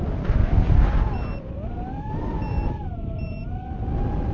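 FPV racing quadcopter's Racerstar BR2306S 2700 kV brushless motors spinning DAL 5045 three-blade props, a whine whose pitch rises and falls with the throttle, heard through the onboard camera's microphone. Wind rumbles on the microphone, loudest about a second in.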